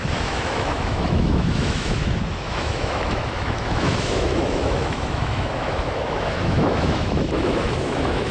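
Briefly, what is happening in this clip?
Whitewater rushing and spraying around a surf kayak as it rides a breaking wave, with heavy wind buffeting on the bow-mounted camera's microphone.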